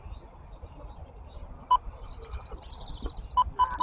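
A small songbird singing: a quick, high trill of evenly repeated notes about two seconds in, then a burst of high chirps near the end, over a steady low background rumble.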